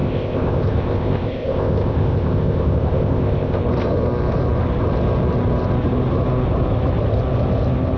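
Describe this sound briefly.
A vehicle driving at road speed: a steady engine note under heavy wind buffeting on the microphone.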